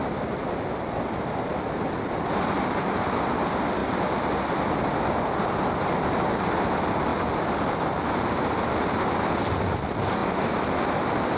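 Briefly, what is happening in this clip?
Steady rushing wind noise on the microphone of a moving vehicle-mounted camera, mixed with road noise.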